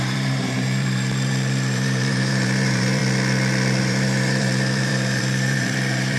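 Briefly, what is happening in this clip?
Universal motor rewired as a pulse motor, driven by a switching circuit, running steadily with a hum and whir.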